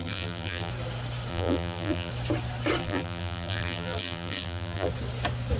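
Knife and hands working a rock bream on a cutting board: about a dozen short, irregular clicks and knocks over a steady low hum.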